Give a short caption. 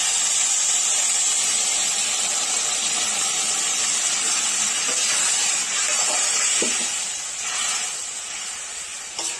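Chopped capsicum, tomato and onion sizzling as they fry in a metal kadai, with a metal spoon stirring and now and then knocking against the pan.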